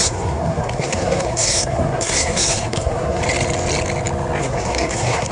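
Handling noise: several short rustles and scrapes of clothing or gear rubbing against the microphone as the camera is moved, over a steady low hum.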